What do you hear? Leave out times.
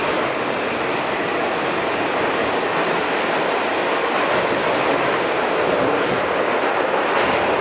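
An R68 subway car with Westinghouse propulsion running through a tunnel, heard from inside: a loud, steady rumble of wheels on rail.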